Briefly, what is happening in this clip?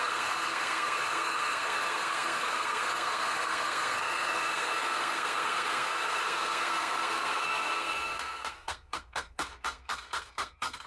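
Rubbing as the gearbox shaft is cleaned up, with a few sharp taps.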